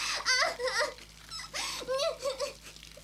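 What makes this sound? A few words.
crying girl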